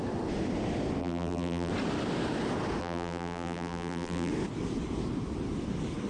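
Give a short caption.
Ocean surf breaking and washing up the sand, with wind buffeting the microphone in a steady rush of noise.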